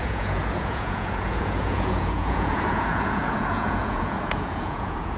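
Steady low rumble of outdoor noise, heaviest in the first half, with one sharp click near the end.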